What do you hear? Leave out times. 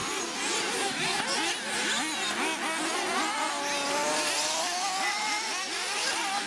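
Several 1/8-scale off-road RC buggies racing, their small nitro engines revving up and down over one another as they accelerate and brake around the dirt track.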